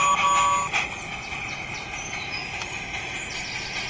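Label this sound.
model steam locomotive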